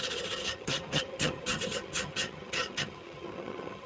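Steel wire brush scrubbed over a fresh weld bead on steel rebar to clean it, in about ten quick scratchy strokes that stop about three seconds in.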